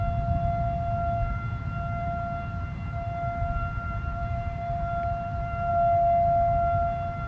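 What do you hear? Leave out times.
Federal Signal 2001-SRN electromechanical outdoor warning siren holding a steady alert tone.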